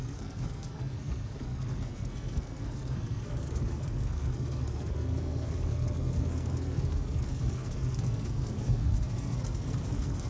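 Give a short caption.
Car cabin noise while driving on a wet highway in heavy rain: a steady low rumble of tyres on wet pavement, with a hiss of rain and spray.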